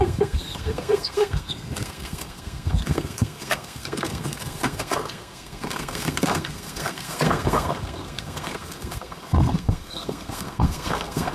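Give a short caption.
Asian small-clawed otters scrabbling at and tearing into a cardboard box, with irregular knocks, scrapes and rustles of the cardboard and scattered short high-pitched chirps.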